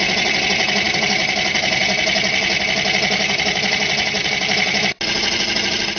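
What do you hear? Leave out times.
Small home-built rotary-valve model steam engine (13.5 mm bore and stroke) running steadily on compressed air: a fast, even clatter of exhaust puffs and knocking parts, described as clunky. The thin, light metal plate it sits on vibrates with it and adds to the noise.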